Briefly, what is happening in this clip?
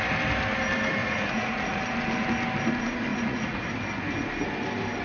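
Model trains running on layout track.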